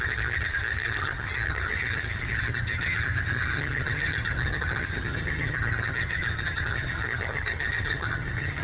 Niévroz, Les Grenouilles du Lac des Pyes / Frogs at the Pyes lake. It was during the week without planes because of the volcano in Iceland. Frogs were soooo happy.
Niévroz, France, 17 April 2010, ~16:00